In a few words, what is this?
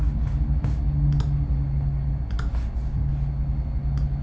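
computer mouse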